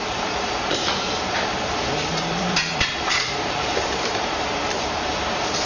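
Steady hiss with scattered crackles and ticks from olive oil heating in a copper pan over a gas flame. Artichoke leaves are tipped into the hot oil near the end.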